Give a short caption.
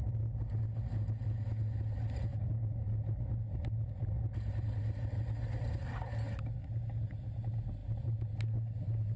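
City traffic on a wet street, heard from a bicycle's handlebar camera: a loud, steady low rumble of buses and taxis.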